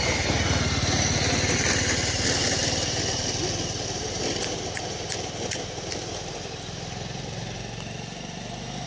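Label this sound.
vehicle engine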